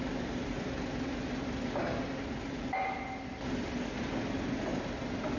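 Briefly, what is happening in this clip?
Metalworking centre lathe running with a steady hum while machining a hydraulic cylinder barrel.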